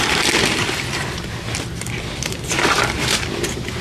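Clear plastic bag and old paper candy wrappers crinkling as they are handled, in short irregular bursts.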